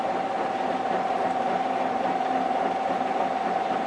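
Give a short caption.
Monarch heavy-duty engine lathe running free.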